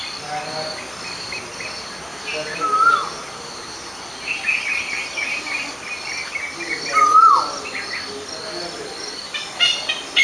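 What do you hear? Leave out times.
Birds calling outdoors.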